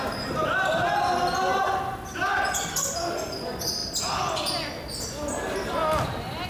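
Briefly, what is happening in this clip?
A basketball being dribbled and bounced on a hardwood gym floor, with voices calling out across the court throughout. The sound carries the echo of a large gym.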